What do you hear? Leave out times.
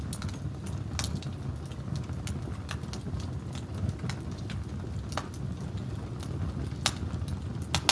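Wood fire crackling, with scattered sharp pops over a steady low rumble.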